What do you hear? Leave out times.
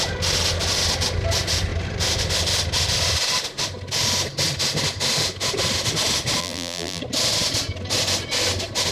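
Wagner Flexio 2000 HVLP paint sprayer's turbine running with a hiss of air.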